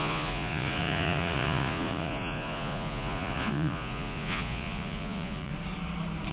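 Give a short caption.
Several cadet racing karts' small engines buzzing as they race past, their pitch repeatedly rising under acceleration and dropping off into the corners.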